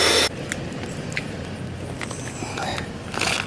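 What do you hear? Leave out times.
Electric inflation pump (a Bravo) running steadily as it blows air into the inflatable boat's chambers.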